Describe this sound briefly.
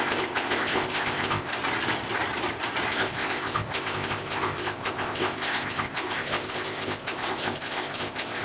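Power looms weaving prayer mats, running with a loud, steady, fast mechanical clatter.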